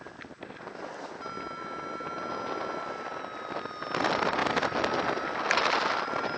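Airflow rushing over the microphone of a harness-mounted camera in paraglider flight, growing louder about three and a half seconds in. A steady thin whistle, sinking slightly in pitch, sounds through the middle and stops near the end.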